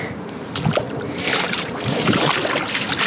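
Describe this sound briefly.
Footsteps in boots wading and splashing through shallow floodwater.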